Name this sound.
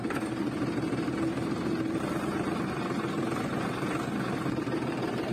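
tractor engine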